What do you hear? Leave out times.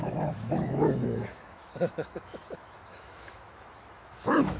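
Boxer dog barking in several loud bursts.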